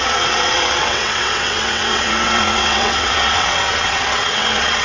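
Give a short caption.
E-flite SR120 micro RC helicopter in flight: a steady high whine of its small electric motors over the buzz of the main and tail rotors.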